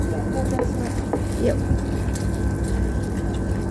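Room tone with a steady low hum and a faint high-pitched whine. Two sharp clicks come about a second in, the first the loudest sound.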